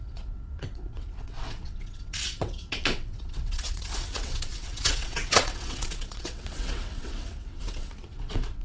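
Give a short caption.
Hockey card packs being torn open and the cards handled: crinkling and tearing of the pack wrappers, with irregular clicks and taps as cards are flipped and laid down on a glass tabletop.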